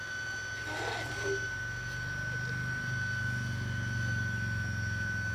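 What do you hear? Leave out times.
Double-headed steam locomotives standing on the track: a steady high whine.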